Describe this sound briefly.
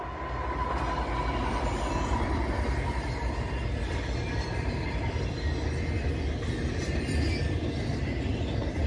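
CN double-stack intermodal freight train passing close by.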